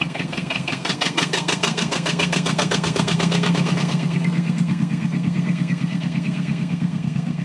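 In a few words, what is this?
diesel locomotive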